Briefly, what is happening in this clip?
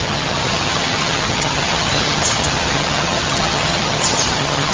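Steady rain falling on floodwater and wet ground: an even hiss with scattered faint drop ticks.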